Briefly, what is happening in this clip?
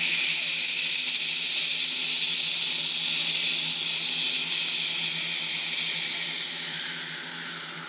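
A man imitating a Boeing 747's jet engines taxiing, using his mouth: a steady breathy hiss and whine blown through pursed lips.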